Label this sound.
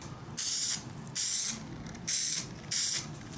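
power tools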